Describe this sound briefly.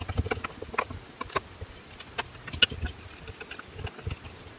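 Small Torx screws being backed out of a DeWALT 20V reciprocating saw's housing, with parts being handled on a workbench.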